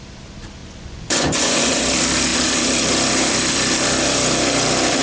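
Handheld air-powered tool running steadily at full speed. It starts abruptly about a second in.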